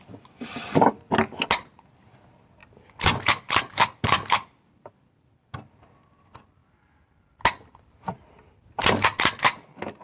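Smith & Wesson Performance Center 1911 pistol in .45 ACP firing. A quick string of about five sharp shots, a single shot a few seconds later, then another quick string of four or five.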